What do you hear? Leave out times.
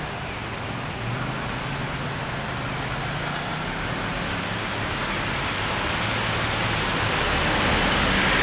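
A low rumble that slowly grows louder.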